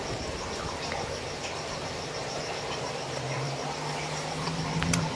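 Insects chirping steadily in the background, an evenly pulsed high trill, with a faint low hum for a couple of seconds toward the end.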